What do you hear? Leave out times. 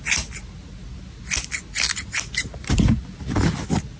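Scissors snipping through long hair: several short, sharp snips at irregular intervals, with soft rustling of hair and bedding between them.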